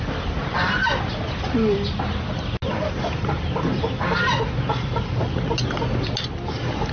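Domestic fowl calling twice, over a steady low background hum. Near the end come two sharp clinks, a metal spoon against the soup bowl, the second the loudest sound.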